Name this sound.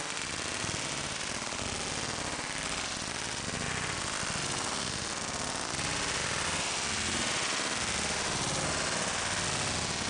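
firecrackers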